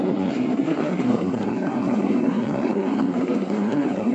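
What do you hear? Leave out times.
Rocket launch: the engine's loud, steady rushing roar at liftoff, heard on an old newsreel film soundtrack.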